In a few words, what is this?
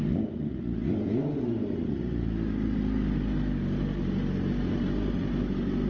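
motorcycle engine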